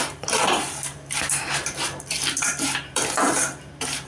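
A spoon stirring and scraping around an aluminium kadai, mixing fried peanuts through a thick tempering, in repeated uneven strokes. There is a sharp clink against the pan about one and a half seconds in.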